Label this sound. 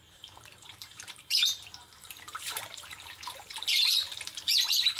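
fish splashing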